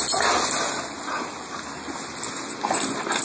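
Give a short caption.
A yellow Labrador puppy scuffling and trotting in snow with a stick in its mouth: irregular crunching paw steps and the stick scraping and snapping against the snow.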